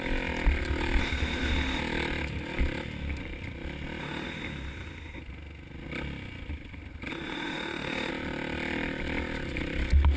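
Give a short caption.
Honda CRF150F dirt bike's single-cylinder four-stroke engine running under load on a rocky climb, its note rising and falling with the throttle. Heavy wind buffeting on the helmet microphone and scattered knocks from the bike jolting over rocks.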